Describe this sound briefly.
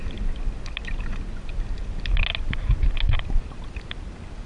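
Muffled underwater sound picked up by a GoPro in its waterproof housing: a steady low rumble of water moving around the camera.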